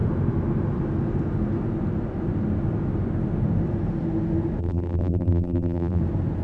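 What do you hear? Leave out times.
Car cabin noise while driving.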